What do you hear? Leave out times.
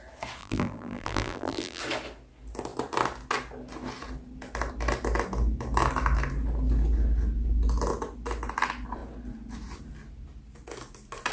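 Scissors cutting through the white border of a diamond painting canvas: a series of irregular snips.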